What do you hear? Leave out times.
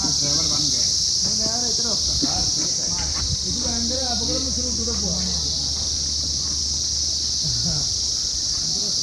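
A steady, high-pitched insect chorus, like crickets, runs unbroken throughout. Faint voices are heard talking in the background now and then.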